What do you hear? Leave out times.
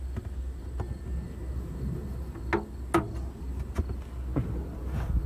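A few short, sharp knocks or taps.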